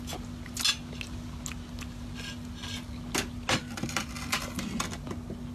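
A man chewing a mouthful of food, with a few sharp clicks of metal cutlery against a plate, the loudest about three and a half seconds in.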